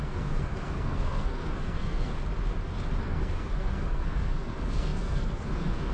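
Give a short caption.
Wind rushing on the microphone of a moving bicycle, over a steady low rumble from the ride.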